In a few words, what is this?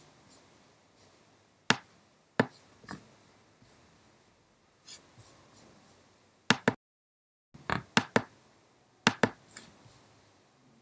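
clicks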